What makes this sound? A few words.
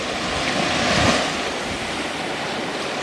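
waves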